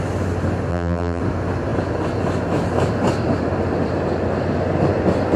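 Train cars rolling past on the rails with a steady low rumble.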